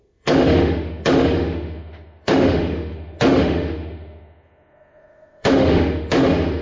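Six shots from an AR-style rifle, each a sharp crack followed by a long echo that dies away over about a second, booming in an enclosed range. They come in three pairs, each pair a little under a second apart.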